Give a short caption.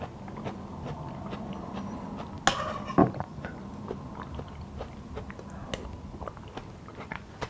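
A man eating poached pear from a spoon: quiet chewing and mouth sounds, with three sharper clinks of the spoon against the ceramic bowl.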